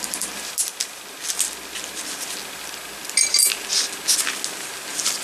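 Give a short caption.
Small metal clicks and clinks as a steel pivot bolt and washers are handled and fitted into the blade halves of a pair of tin snips.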